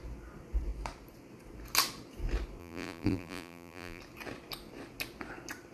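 Ruffles ridged potato chip being bitten and chewed: irregular crisp crunches and cracks, the loudest about one and a half and three seconds in.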